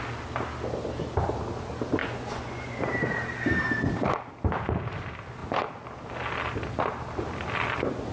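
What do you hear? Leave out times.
Aerial fireworks display.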